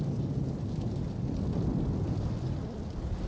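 Wind buffeting the microphone: a steady, loud low rumble that surges and dips.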